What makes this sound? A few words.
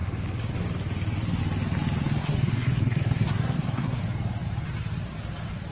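vehicle engine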